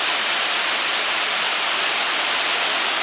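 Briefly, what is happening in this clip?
Steady rush of falling water: a waterfall and the stream below it cascading over rocks, an even hiss heavy in the high end.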